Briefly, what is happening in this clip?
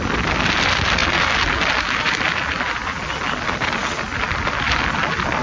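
Wind rushing over the microphone of a moving motor scooter, with a steady low rumble from the ride underneath.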